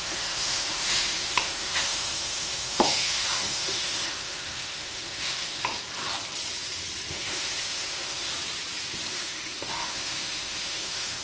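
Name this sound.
frying food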